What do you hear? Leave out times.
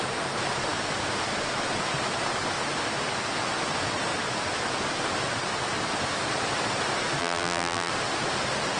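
Cascading waterfall: water pouring down over rock ledges in a steady, unbroken rush.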